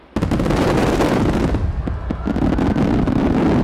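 Barrage of large aerial firework shells bursting together: a sudden wall of booms and crackling starts about a third of a second in and carries on as a dense, continuous rumble, easing briefly around the middle.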